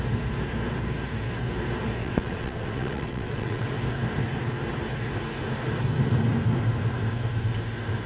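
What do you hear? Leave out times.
Road and engine noise inside a moving car's cabin.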